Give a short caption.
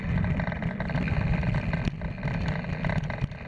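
Mountain bike descending fast on a dirt trail: wind buffeting the camera microphone in a loud, steady rumble, with the tyres rolling over dirt and sharp knocks and rattles as the bike hits bumps.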